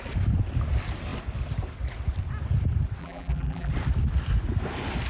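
Wind buffeting the microphone over the rush and splash of waves along the hull of a sailboat under sail, with no engine running; a louder rush of water near the end.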